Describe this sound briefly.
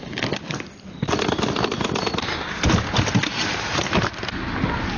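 Handling noise from packing.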